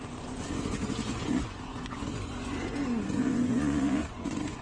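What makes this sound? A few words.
dirt bike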